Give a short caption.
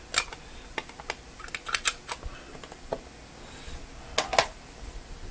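Sharp clicks and taps of a hard clear plastic card case being handled and opened, coming in scattered small clusters.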